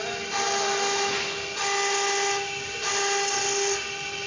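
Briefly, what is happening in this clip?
CNC stone router spindle engraving a wet stone slab: a steady high whine from the spindle.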